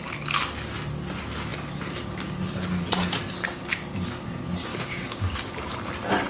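Close-miked biting and chewing of a fried Korean mozzarella corn dog, with a few sharp crunches from its crisp fried batter.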